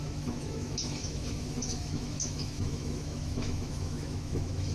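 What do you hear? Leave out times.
Sweet gulgulla fritters deep-frying in hot oil: a steady sizzle with a few sharp crackles and pops.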